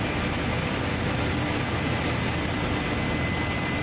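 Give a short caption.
Continuous induction heat-treatment furnace line running: a loud, steady, even industrial noise with faint steady whines over it.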